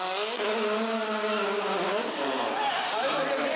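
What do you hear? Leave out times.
Volkswagen Polo R WRC rally car's 1.6-litre turbocharged four-cylinder engine revving up and down over and over as the car drifts sideways, with tyres squealing on the tarmac.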